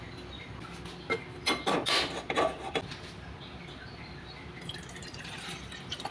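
A few sharp knocks and clatter from kitchen handling about one and a half to two and a half seconds in, then water poured from a stainless steel tumbler into a wok, faint, with light drips and splashes.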